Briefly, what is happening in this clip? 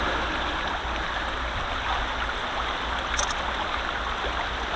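Steady rushing of flowing stream water, with a few faint knocks and rustles of handling.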